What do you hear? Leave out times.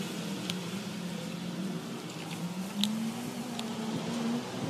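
Australian Kelpie puppy sniffing and rooting through a felt snuffle mat, with a few sharp crunches of kibble, over a steady low mechanical hum.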